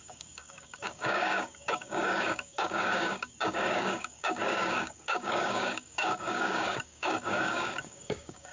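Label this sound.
chainsaw file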